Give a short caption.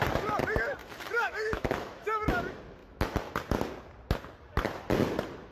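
Firecrackers and ground fireworks going off: a rapid, irregular string of sharp bangs.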